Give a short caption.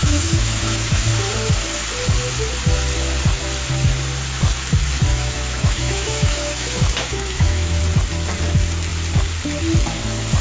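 Chicken breasts sizzling and frying in butter and lemon juice in a stainless-steel pan.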